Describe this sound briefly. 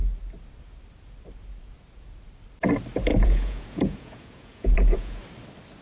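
Knocks and clicks of a fishing rod, reel and tackle being handled aboard a kayak, with a low rumble under them.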